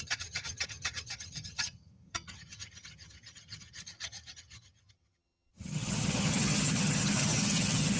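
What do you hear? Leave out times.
A rapid scratchy rasping.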